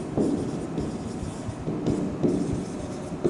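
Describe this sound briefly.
Handwriting: short scratching strokes and light taps of a pen on a writing surface, faint and irregular.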